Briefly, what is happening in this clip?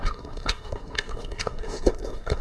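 Close-miked eating of stir-fried sea snails in their shells: chewing, with a quick, irregular run of sharp, wet clicks and smacks as the snails are picked out and eaten.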